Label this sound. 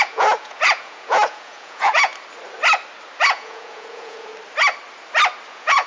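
dog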